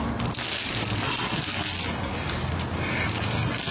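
Heavy metal chains rattling and clinking, starting suddenly about half a second in and easing off after about two seconds in.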